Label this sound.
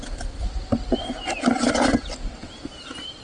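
bird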